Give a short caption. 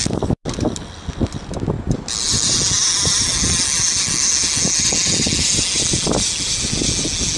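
Fishing reel being cranked while a fish is played on the line, with irregular clicking and rattling handling noise.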